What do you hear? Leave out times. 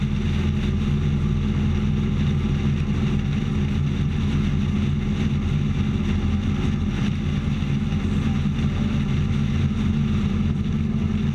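Motorcycle engine running steadily at highway cruising speed, heard from the bike itself, over a constant rush of road and wind noise.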